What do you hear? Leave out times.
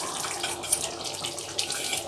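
Thick curry simmering in a steel kadai on a gas burner.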